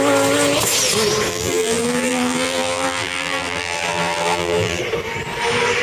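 Twin-turbo Lamborghini Gallardo V10 accelerating hard at full throttle. The engine note climbs through the gears, with upshifts just over half a second in and again about four and a half seconds in, and it fades slightly as the car pulls away.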